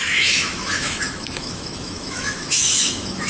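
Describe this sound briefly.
Harsh animal squawks in about a dozen short bursts, some in quick runs, over a thin steady high insect drone.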